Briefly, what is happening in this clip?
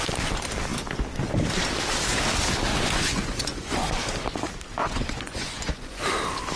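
Camera handling noise: irregular rustling with a few sharp clicks and knocks as the camera is moved about.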